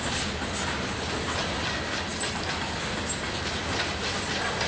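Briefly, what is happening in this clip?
Freight train cars rolling past at steady speed: a continuous rumble of wheels on rail, with repeated clickety-clack as the trucks pass over the rail joints.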